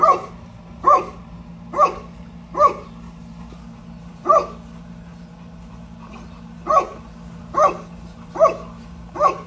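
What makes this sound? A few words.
dog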